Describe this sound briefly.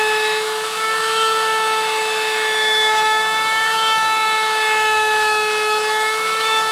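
Table-mounted router running with a steady high whine as its round-over bit cuts the top edge of a round spalted maple tabletop fed around it. The pitch wavers slightly as the bit takes the wood.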